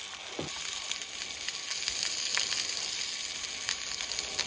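Sausages frying in a skillet on a gas camp stove: a steady sizzle with scattered spitting pops, growing louder about half a second in.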